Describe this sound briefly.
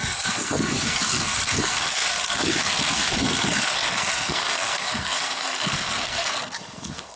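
Hand ice auger boring through ice.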